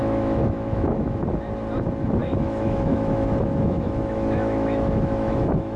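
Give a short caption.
Motorboat engine running steadily at speed, with a constant drone and water rushing past the wooden hull.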